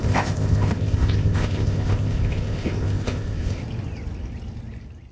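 Scattered crunches and rustles as a soil-filled fabric grow bag is lifted and carried over a gravel path, over a low steady rumble. The sound fades out to silence about five seconds in.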